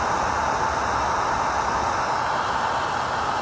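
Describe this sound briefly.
Electric hot-air blower running steadily, blowing a continuous, even rush of air onto a PVC inflatable to heat a glued spot loose.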